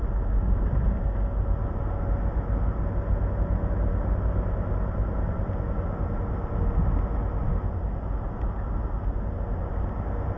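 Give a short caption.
Steady engine and road noise heard inside a truck cab while cruising at highway speed, with a faint steady whine riding above the rumble.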